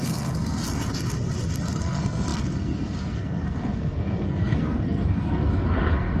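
Loud, steady jet noise from a Sukhoi Su-30MKM fighter's twin AL-31FP turbofan engines as it makes a low pass and pulls up into a steep climb.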